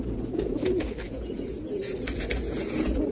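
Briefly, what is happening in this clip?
A flock of Giribaz pigeons cooing in their loft: many coos overlap into a continuous, steady murmur.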